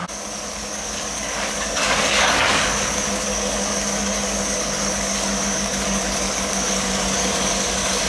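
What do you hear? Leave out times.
Freight train of boxcars and tank cars rolling past.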